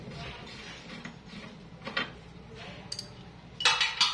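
Metal service-valve caps on an air conditioner's outdoor unit being unscrewed by hand and handled, with light scraping and clicks, then a loud cluster of metal clinks and knocks about three and a half seconds in.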